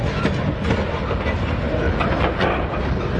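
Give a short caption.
Freight cars rolling steadily past, their wheels clacking over rail joints.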